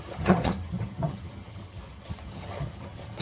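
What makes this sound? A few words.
handling noise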